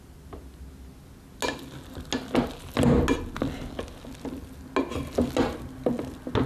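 A plastic rice paddle stirring freshly cooked bamboo-shoot rice in a rice cooker's nonstick inner pot. About ten short scrapes and taps against the pot, starting a little under one and a half seconds in.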